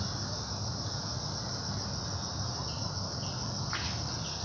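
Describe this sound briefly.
Crickets chirring in one continuous high trill over a steady low background hiss.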